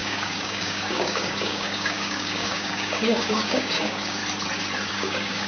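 Water pouring from a pipe outlet into a fish tank, splashing steadily into the surface, over a steady low hum.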